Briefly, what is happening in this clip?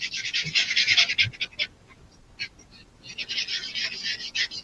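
Paintbrush scratching across a painting on paper in bursts of rapid short strokes, with brief pauses between the bursts: dry-brushing the textured petals of a teddy bear sunflower.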